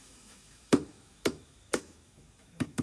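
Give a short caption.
Rubber mallet tapping a large ceramic tile to bed it into mortar on a concrete wall: about twenty short knocks, some single, some in quick pairs.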